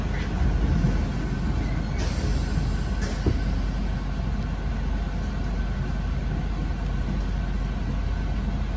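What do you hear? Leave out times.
RER commuter train standing at a station platform, heard from inside the carriage: a steady low hum from its running equipment, with a few sharp clicks and knocks.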